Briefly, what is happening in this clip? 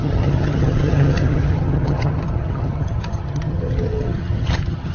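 Steady low rumble of road and wind noise from riding a scooter, with a few faint scattered ticks.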